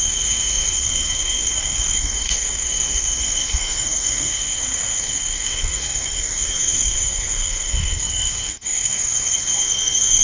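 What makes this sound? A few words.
insects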